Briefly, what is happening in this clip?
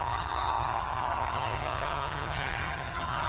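Indoor volleyball rally in a reverberant gymnasium: players and spectators calling and shouting.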